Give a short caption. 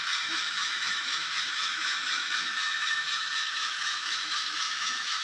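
Class 08 diesel shunter running, a steady mechanical noise with a fast, even clatter.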